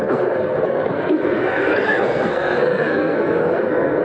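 Steady rush of wind and tyre noise from an electric bike riding along a paved path, with indistinct voices mixed in.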